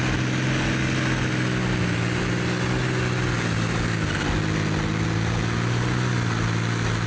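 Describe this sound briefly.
Diesel tractor engine running hard under heavy load while pulling a weight-transfer sled, its pitch holding high with slight dips and rises.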